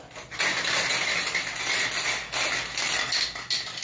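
Aerosol spray-paint can hissing in a run of short, uneven strokes, starting about half a second in.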